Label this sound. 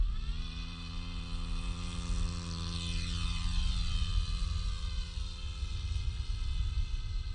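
RC autogyro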